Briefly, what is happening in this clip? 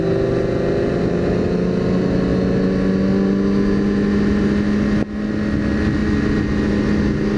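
BMW S1000RR's inline-four engine running at steady cruising revs, over wind rush on the helmet camera.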